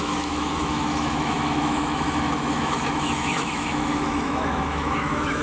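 Combine harvester running steadily with its unloading auger discharging grain into a truck; a steady hum comes in just after the start.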